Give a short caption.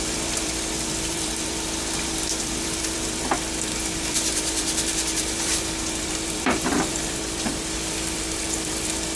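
Artichokes sautéing in a frying pan, a steady sizzle with light crackling, over a faint steady hum.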